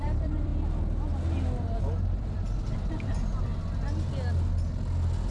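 Low, steady rumble of an open-sided shuttle vehicle riding with passengers aboard, with voices and a laugh near the end.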